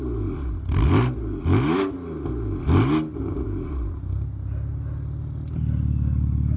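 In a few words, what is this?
car exhaust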